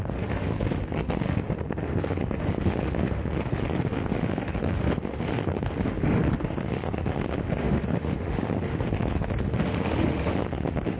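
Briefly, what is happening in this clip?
Steady wind rushing over a handlebar camera's microphone on a road bike moving at speed: a dense, even, low noise with no distinct tones.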